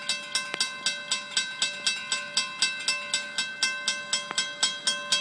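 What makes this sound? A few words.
crossing bell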